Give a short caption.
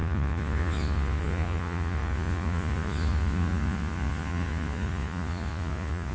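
Outdoor background: a steady low rumble with a few short, faint bird chirps scattered through it.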